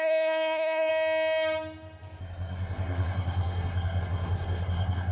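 Diesel locomotive horn blowing one long, steady, loud note that stops about one and a half seconds in. Then the locomotive's diesel engine runs with a low, pulsing throb as the passenger train moves.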